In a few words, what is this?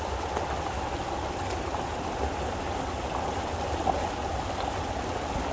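flowing water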